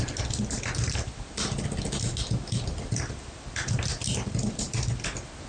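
Typing on a computer keyboard: an irregular run of quiet key clicks with brief pauses between bursts.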